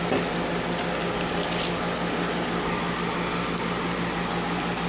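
Protective plastic film being peeled off a new keyboard: faint crackling and rustling with a sharper click about a third of a second in, over a steady low hum.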